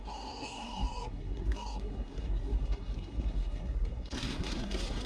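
Two-tone emergency alert signal for a tornado warning, sounding in short bursts and cutting off about two seconds in, over a steady low vehicle rumble. About four seconds in, a loud rushing hiss comes in.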